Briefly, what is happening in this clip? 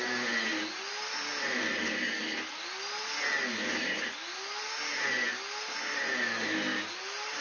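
Corded electric sander with a round pad working along a rough wooden plank.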